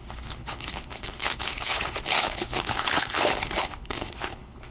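Foil wrapper of a Panini Black Gold basketball card pack being torn open and crinkled by hand: a dense crackle that is loudest in the middle and stops about four and a half seconds in.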